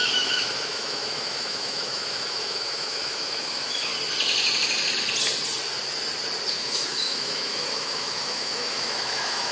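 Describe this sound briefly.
Steady high-pitched drone of insects.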